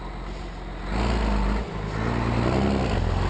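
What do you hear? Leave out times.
Engines of off-road competition trucks driving the dirt course.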